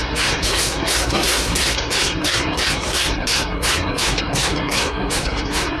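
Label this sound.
hair rubbing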